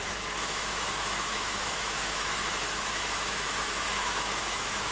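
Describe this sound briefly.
Band saw running and cutting through a large wooden timber, a steady machine noise. It switches abruptly several times between a louder passage with a deep hum and a lighter, hissier one.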